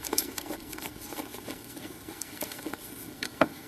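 Screwdriver turning a long screw out of a plastic air filter housing: a string of small ticks and scrapes, with one sharper click about three and a half seconds in.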